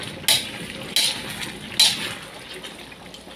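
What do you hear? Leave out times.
Metal spatula stirring a chicken stew in a large aluminium wok.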